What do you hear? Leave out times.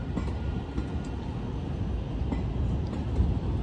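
San Diego MTS light-rail trolleys rumbling past at a street crossing.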